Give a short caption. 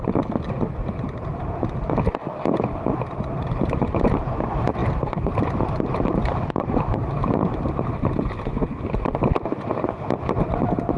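Mountain bike ridden fast over a dirt trail: tyres on dirt and loose ground, with frequent irregular clatters and knocks from the bike over bumps, and wind buffeting the microphone.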